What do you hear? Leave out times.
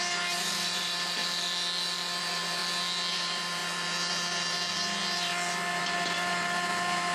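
Combination jointer-planer-thicknesser woodworking machine running, its motor and cutterhead giving a steady hum and whine while pallet-wood boards are fed through and planed, the cutting noise swelling and easing as each board passes.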